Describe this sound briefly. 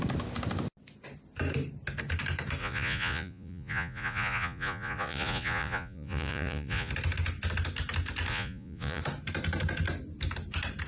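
Fingers typing on a mechanical keyboard: fast runs of plastic keystroke clicks with short pauses between bursts.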